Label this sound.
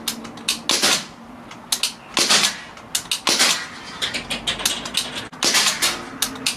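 air rifle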